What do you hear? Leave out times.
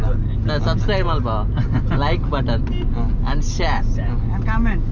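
Men talking inside a moving car cabin, over a steady low engine and road rumble.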